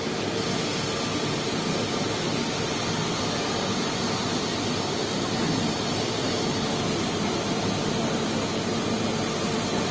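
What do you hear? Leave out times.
Jet airliner's turbofan engines running at low taxi power as it rolls slowly.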